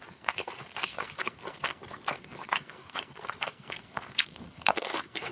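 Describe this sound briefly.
Close-miked biting and chewing of a grilled cheese fishcake on a skewer: soft, wet mouth sounds with many short sticky clicks, coming in clusters as she takes each bite.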